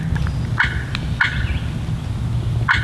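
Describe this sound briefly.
Wild turkey gobblers gobbling at close range: about a dozen short, loud gobbles at uneven intervals.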